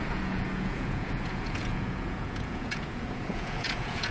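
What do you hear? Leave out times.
Car driving, heard from inside the cabin: steady low engine and road noise.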